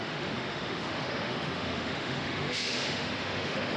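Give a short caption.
Steady noise of busy street traffic.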